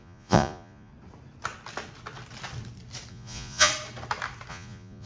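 A sharp knock about half a second in, followed by plastic packaging crinkling and rustling and small hardware clicking as a bag of screws and parts is handled.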